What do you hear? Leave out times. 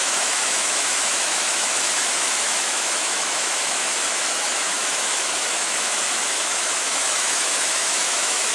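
Waterfall cascading down over large boulders: a loud, steady rush of falling water.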